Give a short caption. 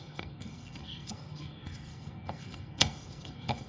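Metal fork mashing boiled potato on a ceramic plate.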